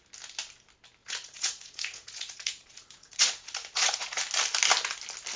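Cellophane wrapper of a trading-card pack crinkling and crackling as hands work it open, in irregular bursts that grow loudest from about three seconds in.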